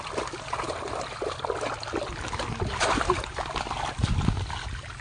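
Shallow muddy pond water splashing and sloshing irregularly as hands grope through the mud and grass for fish, with a few heavier sloshes in the second half.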